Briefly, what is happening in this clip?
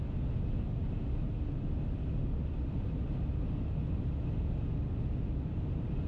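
Steady in-cab drone of a Dodge Ram 1500's 5.7-litre Hemi V8 cruising at autobahn speed, blended with tyre and wind noise.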